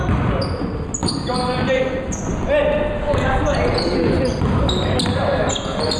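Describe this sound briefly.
Basketball bouncing on a hardwood gym floor during a game, mixed with indistinct shouts and chatter from players and spectators, all echoing in the large gymnasium.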